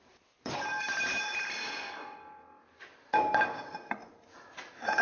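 Steel pipe wrench and cheater pipe clanking as they are moved: a sharp metal knock about half a second in rings on for about two seconds, then two more clanks, near three and five seconds, ring more briefly.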